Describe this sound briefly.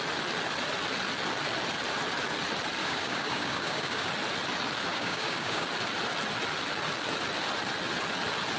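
Muddy flash-flood torrent rushing.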